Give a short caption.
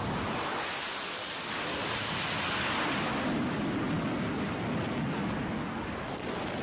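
Twin jet engines of an F/A-18 Super Hornet at full power during a catapult launch off a carrier deck, a dense rushing noise.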